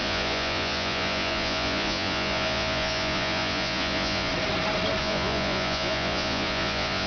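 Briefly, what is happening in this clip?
Automatic eye-drop filling machine running.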